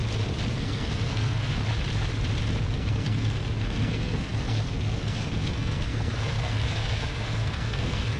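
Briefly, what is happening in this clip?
Steady wind rumbling on the microphone, mixed with the hiss of water rushing past the hulls of a Nacra 20 catamaran sailing fast downwind.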